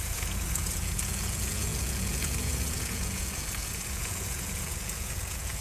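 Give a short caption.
Fish transport truck's engine idling with a steady low rumble, over a continuous hiss of water spraying and running beside the unloading chute.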